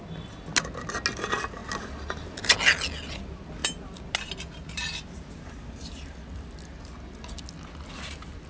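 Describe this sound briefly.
Metal tin of wet cat food being opened and emptied onto foam plates.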